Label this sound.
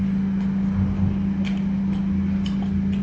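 clicks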